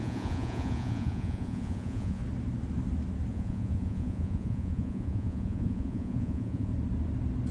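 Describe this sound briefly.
Large yacht's diesel machinery running at low speed during a slow manoeuvre out of a berth.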